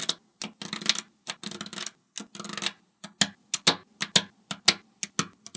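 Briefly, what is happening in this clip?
Small neodymium magnet balls clicking as they snap together and onto a block of magnet balls.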